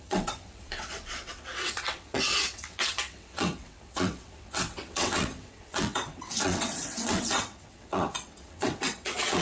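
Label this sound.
kitchen utensils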